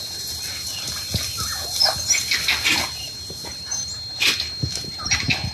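Short high-pitched calls from African wild dogs and a spotted hyena feeding together on an impala carcass, coming in two clusters, one about one and a half to three seconds in and one around four to five seconds in. A faint steady high tone runs underneath.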